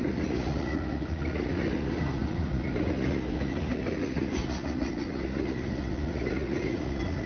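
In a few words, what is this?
train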